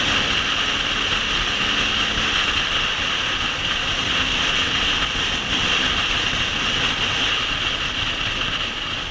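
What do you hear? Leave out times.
KTM 300 two-stroke dirt bike engine running while riding, heard from a helmet-mounted camera.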